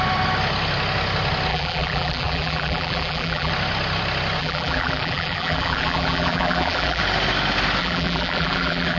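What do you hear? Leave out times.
Kubota three-cylinder diesel engine of a compact loader tractor running steadily.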